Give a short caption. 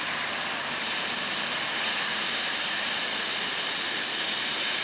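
Miniature ride-on live-steam locomotive running along its track, a steady rushing noise.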